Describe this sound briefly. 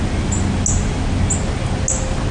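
Northern cardinal chip calls.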